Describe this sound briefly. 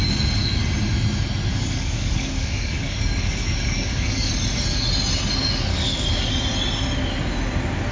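Frecciarossa high-speed electric train rolling slowly past and gathering speed, with a steady low rumble of wheels on rails. Thin high-pitched wheel squeals come and go over the rumble.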